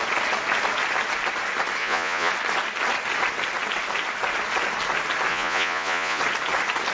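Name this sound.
applause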